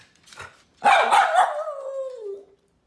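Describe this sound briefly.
Poodle barking repeatedly.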